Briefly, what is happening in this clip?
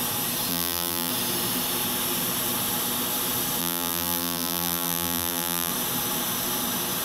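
Hot air rework station blowing a steady hiss over a BGA chip, with a faint steady hum underneath, melting the solder to lift the chip off the board.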